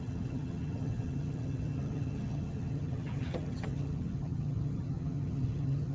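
Steady low machinery hum, with a couple of faint knocks about three and a half seconds in as a plastic tub of gochujang is set back on a shelf.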